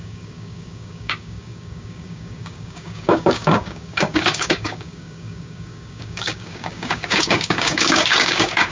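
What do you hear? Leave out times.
Toy packaging being handled: a cardboard box and a clear plastic blister tray tapped, slid and clicked, with scattered sharp clicks throughout.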